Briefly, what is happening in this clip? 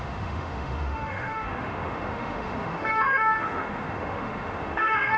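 An emergency vehicle siren.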